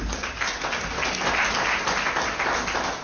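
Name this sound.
audience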